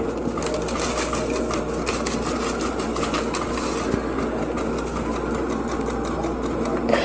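Dry taco seasoning being shaken from its packet onto raw chicken breasts in a slow cooker: a fine, rapid ticking of falling granules that thins out about halfway through, over a low steady hum.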